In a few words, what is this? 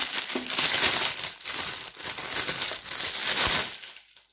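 plastic wrap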